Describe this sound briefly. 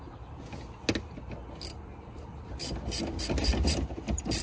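Clicks, knocks and rattles of hands and a socket wrench working on the car battery's terminal under the boot floor, as the battery is reconnected.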